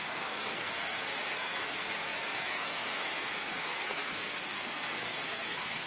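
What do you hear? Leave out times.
Steady, even rush of flowing water from a river below.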